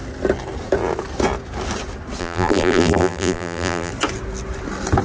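Scattered plastic clicks and knocks as a removed 2012 Nissan Sentra tail light assembly is handled and its wiring connector unplugged, the loudest knocks coming about three seconds in.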